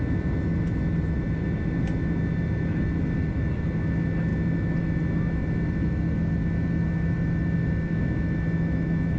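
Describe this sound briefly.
Steady jet airliner noise from an Airbus A330-300, engine and airflow rumble with a low hum and a few steady high whining tones, holding level without rising or falling.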